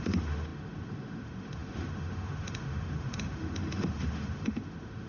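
Scattered clicks and taps of a computer mouse and keyboard, irregularly spaced, over a faint low background hum.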